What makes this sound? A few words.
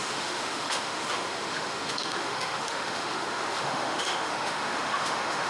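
squirrel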